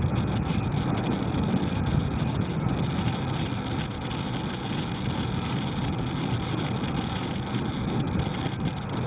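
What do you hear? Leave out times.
Steady wind noise on the microphone of a moving camera, mixed with road and traffic noise.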